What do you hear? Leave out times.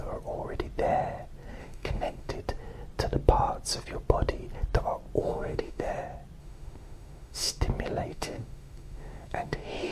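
Whispered speech in short phrases with brief pauses between them.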